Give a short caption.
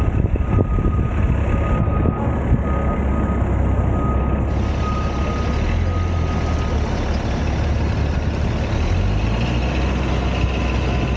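Steady city traffic and road noise with a heavy low rumble of wind on a camera on the roof of a moving car.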